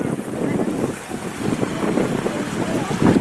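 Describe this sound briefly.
Wind buffeting the microphone, with small waves lapping at the shore of a lake.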